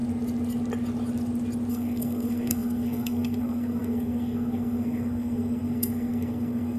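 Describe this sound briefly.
Metal chopsticks stirring and lifting noodles in a ceramic bowl, giving a few sharp clicks against the bowl, over a steady low hum.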